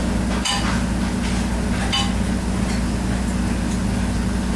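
Two light clinks of cookware at the stove, about a second and a half apart, over a steady low hum.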